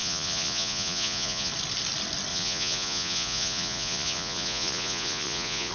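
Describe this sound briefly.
Water gushing from a hand pump's spout into a container, steady and loud.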